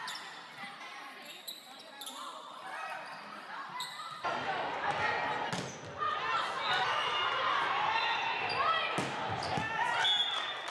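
Volleyball rally in a gymnasium: sharp slaps of hands and arms on the ball, with players calling and spectators' voices echoing in the hall. It gets suddenly louder and busier with voices about four and a half seconds in.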